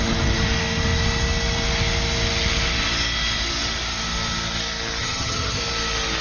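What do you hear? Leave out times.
Electric Chaos 450 PRO radio-controlled helicopter in flight.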